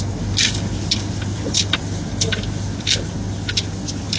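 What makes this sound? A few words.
drinking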